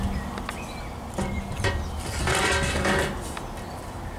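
Handling noise from a Canon EOS 550D DSLR body being moved and turned on a table: a couple of light clicks and knocks, then a brief louder rub or rustle a little past halfway.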